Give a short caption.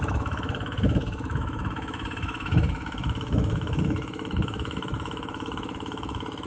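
Two-wheel walk-behind hand tractor's single-cylinder diesel engine running steadily under load as it plows a flooded rice paddy.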